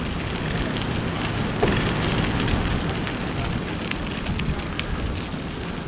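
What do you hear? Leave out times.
Wind rushing and buffeting over the microphone, a steady noise with a few faint scattered ticks.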